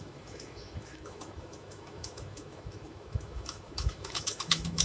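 Wire balloon whisk beating cake batter in a glass bowl, its wires clicking against the glass. Faint scattered ticks at first, then quick, louder clicking from about four seconds in.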